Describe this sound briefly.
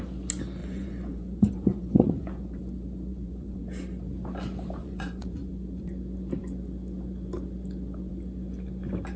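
A person chewing a mouthful of food close to the microphone, with soft mouth clicks over a low steady hum.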